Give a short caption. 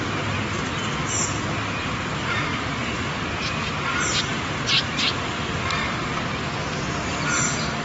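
Outdoor ambience.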